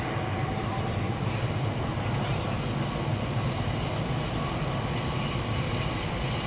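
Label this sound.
engine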